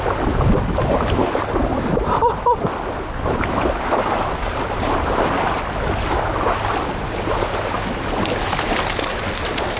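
Shallow water splashing and lapping as a hooked summer flounder is drawn in to the shore, with wind on the microphone. About two seconds in there are two short pitched blips, the loudest sounds here, and near the end a run of short crackling clicks as the angler steps onto a shell-covered beach.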